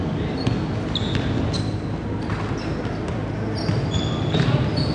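Basketball game on a hardwood gym floor: sneakers give several short, high squeaks as players cut and stop, over scattered thuds of the ball and the steady noise of a large echoing hall.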